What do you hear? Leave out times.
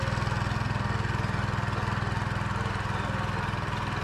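A small engine running steadily at a constant speed, slowly growing fainter.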